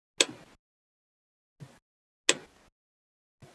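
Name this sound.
mouse click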